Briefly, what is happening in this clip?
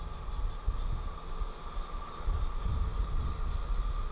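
Kubota M6040SU tractor's diesel engine running steadily under load while its rear rotavator churns wet paddy mud, with a deep rumble and a steady high whine.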